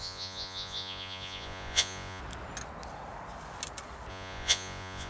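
A small songbird singing a quick trill of chirps that falls in pitch, over a steady low outdoor background. A few sharp clicks follow, about two seconds in and again near the end.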